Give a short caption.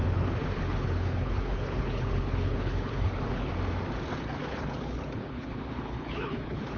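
Boat engine running with a steady low drone under wind and waves washing past the hull.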